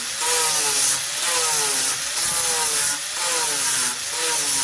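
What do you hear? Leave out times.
Short bursts of hissing from the axe head quenching in water.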